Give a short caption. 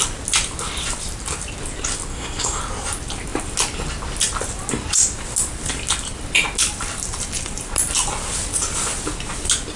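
A man eating chicken biryani by hand: quiet chewing with many sharp, wet mouth clicks and smacks at irregular intervals.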